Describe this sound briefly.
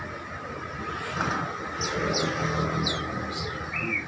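Bornean white-rumped shama (murai Borneo) singing: phrase after phrase of clear whistles, quick trills and clipped chattering notes, with short pauses between them.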